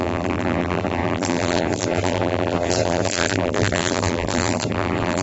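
Sheets of drawing paper rustling and sliding as they are handled and laid on a wooden desk, with a couple of soft knocks about three and a half and four and a half seconds in, over a low steady hum.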